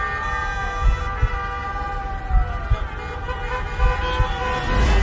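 City street traffic with a siren wailing, its pitch sliding down, over a mix of steady tones and a few low thuds.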